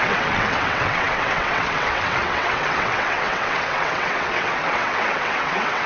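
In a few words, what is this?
audience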